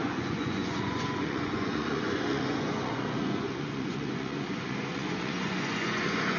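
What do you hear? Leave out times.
Road traffic.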